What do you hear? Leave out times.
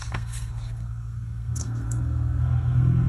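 A few faint, sharp clicks of sticker sheets and paper being handled, over a steady low hum.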